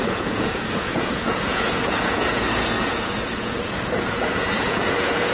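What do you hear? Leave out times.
Amtrak Superliner bilevel passenger cars rolling past at close range: a steady rumble with wheels clacking over rail joints.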